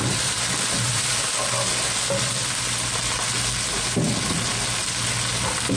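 Garlic, shallots and chilies sizzling in hot oil in a nonstick wok as a wooden spatula stirs them. The spatula scrapes and taps the pan a few times.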